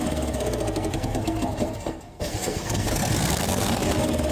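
7-liter truck engine being cranked and firing on its first start, with a fast, rough, rhythmic clatter. It cuts out briefly a little past two seconds in, then starts again.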